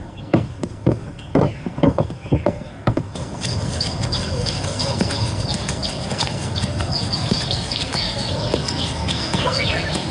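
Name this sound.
footsteps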